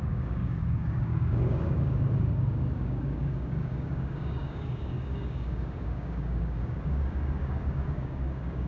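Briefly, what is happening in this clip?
Street-market ambience dominated by a steady low engine-like rumble.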